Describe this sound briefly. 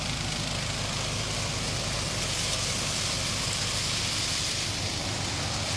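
Walk-behind mini combine harvester running steadily as it cuts wheat, its small engine giving a constant low note under a broad mechanical hiss.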